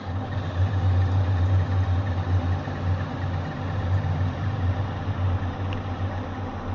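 Monarch metal lathe running, its spindle turning a 4140 steel bar with a steady low hum, while a cutting tool faces the end of the bar. A brighter hiss joins the hum a moment in and holds steady.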